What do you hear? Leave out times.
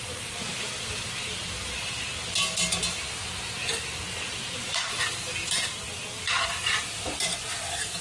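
A metal spoon stirs chopped sausage and chicken in a cast-iron Dutch oven.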